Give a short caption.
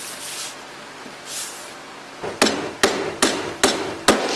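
Hammer driving small white nails through thin aluminum coil stock into a wooden board.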